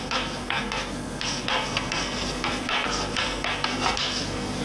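Chalk writing on a chalkboard: short scraping strokes and frequent sharp taps as the chalk meets the board, at an irregular pace.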